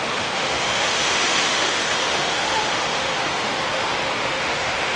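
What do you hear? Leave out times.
Steady outdoor city din, a continuous wash of noise.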